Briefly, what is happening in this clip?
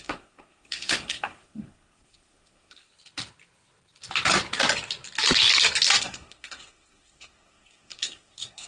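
Stiff clear plastic toy packaging crackling and clicking in scattered bursts as it is handled and pried at.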